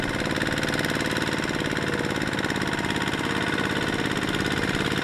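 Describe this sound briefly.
Kubota RT120 power tiller's single-cylinder diesel engine running hard under load, hauling a loaded trailer through deep mud with a fast, even knocking beat.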